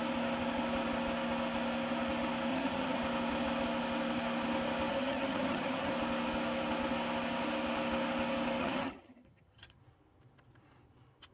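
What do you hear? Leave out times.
A few light clicks.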